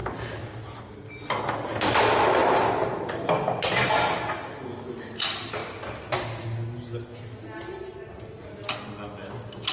Litvínov, Česká republika - playing kicker
more infos in czech:
Česko, European Union, 26 May 2013, ~15:00